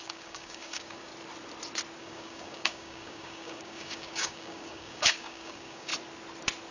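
Florist tape being stretched and wound around a wire flower stem by hand, giving scattered small crackles and ticks, the sharpest about five seconds in, over a faint steady hum.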